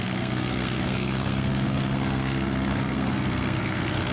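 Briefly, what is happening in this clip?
Light plane's engine and propeller running as an American Legend J-3 Cub on amphibious floats taxis on grass.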